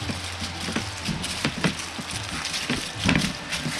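Aluminium foil crinkling and crackling irregularly as hands press it flat over a tray of oatmeal granola bar mixture to shape it.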